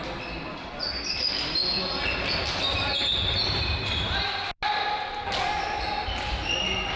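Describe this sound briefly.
Indoor hockey game sounds echoing in a large sports hall: sharp clacks of sticks striking the ball and the ball hitting the side boards, players' shoes squeaking on the hall floor, and players calling out.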